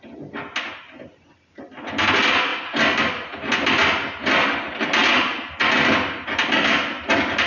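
Braided flexible hose being screwed by hand into a kitchen sink mixer's threaded inlet: a rhythmic scraping with each twist, about one and a half strokes a second, starting about one and a half seconds in after a few soft clicks.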